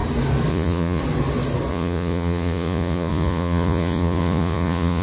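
Propane torch burning steadily, preheating cold steel at a bridge I-beam joint before welding.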